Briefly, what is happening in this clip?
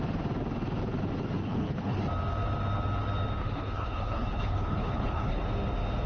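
UH-1Y Venom helicopter's twin turboshaft engines and rotor running on the ground.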